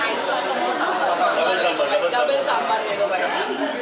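Conversation: several voices talking over one another, a woman's voice among them, indistinct chatter around a table.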